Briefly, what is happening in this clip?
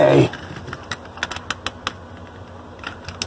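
Sparse small clicks and ticks of a plastic HO-scale locomotive shell and chassis being pried and worked with fingers and a small screwdriver, the shell stuck fast by a drop of glue.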